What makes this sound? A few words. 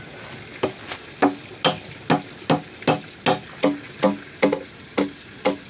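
hammer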